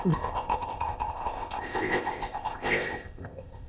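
Slurping through a drinking straw: a rapid, crackly, gurgling suck that stops a little after three seconds in.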